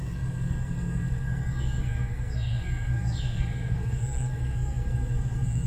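Night-time outdoor ambience: a steady low rumble under a thin, steady high whine, with three short falling whistle-like calls about a second apart near the middle.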